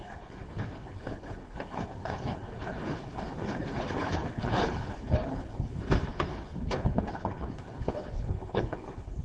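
CH-47 Chinook tandem-rotor helicopter tearing itself apart on the ground: a steady rotor and engine rumble with repeated clattering bangs as the rotor blades strike and break up. From about halfway, a thin turbine whine slowly falls in pitch.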